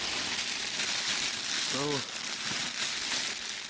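A thin plastic bag crinkling as gloved hands handle it, an irregular crackle.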